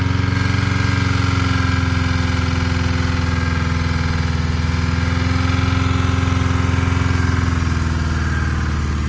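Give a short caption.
Ford Fusion engine running unevenly on silicone caulking in place of oil, its speed slowly rising and falling.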